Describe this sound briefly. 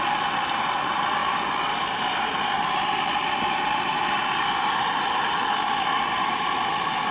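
Green vegetables frying in a stainless steel pan on a portable camp stove: a steady sizzle.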